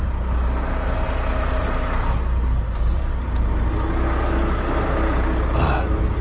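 Heavy truck's diesel engine idling steadily, with a deep even hum. A short noise comes over it about five and a half seconds in.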